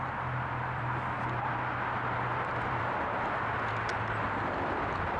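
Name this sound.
rod holder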